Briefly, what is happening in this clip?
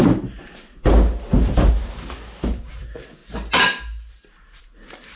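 A taped cardboard box being hacked and cut open with a meat cleaver: irregular thunks and scraping, with cardboard and packing tape tearing and crinkling.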